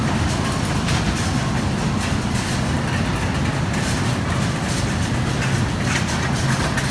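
Supermarket background noise: a steady low hum with faint scattered clicks.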